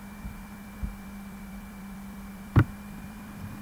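Steady low background hum with a faint high whine over it, broken by a single sharp knock about three-quarters of the way in.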